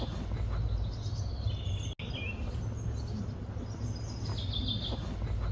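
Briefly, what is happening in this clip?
Wild birds calling in repeated short, high chirping phrases over a low steady outdoor hum.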